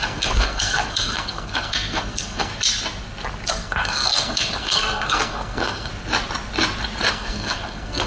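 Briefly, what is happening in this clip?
Crisp crackling and snapping as the layers of a cooked bamboo shoot are peeled off by hand and the tender pieces are chewed, close up.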